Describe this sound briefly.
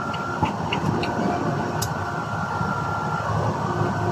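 A few sharp clicks and knocks as a shotgun is handled and wiped down with a cloth, over a steady background hum.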